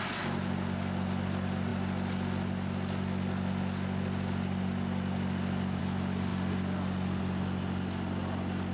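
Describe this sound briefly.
A mobile wood trunk crusher's 55 hp diesel engine running steadily.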